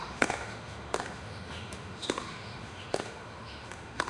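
Pickleball rally: paddles striking the hollow plastic ball, about six sharp pops half a second to a second apart in an uneven rhythm.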